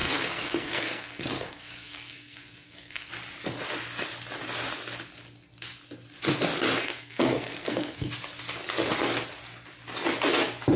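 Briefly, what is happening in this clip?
Thin plastic bags crinkling and rustling in irregular bursts as they are handled and filled.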